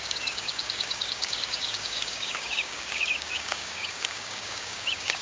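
Steady rain falling, with runs of rapid, high chirping calls repeating through it.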